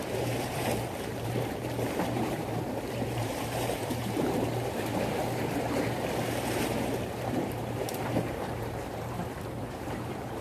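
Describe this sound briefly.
Small sea waves washing against breakwater rocks, with wind on the microphone and a steady low hum underneath.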